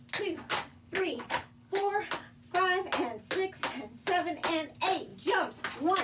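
Tap shoes striking a metal tray and a wooden floor in a quick, even rhythm of sharp clicks, about two to three a second, as paradiddle tap steps are danced, with a voice vocalizing along.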